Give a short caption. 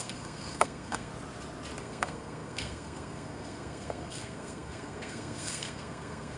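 Room tone with scattered light clicks and rustles of small handling noises, about ten of them, irregularly spaced, over a steady low hiss.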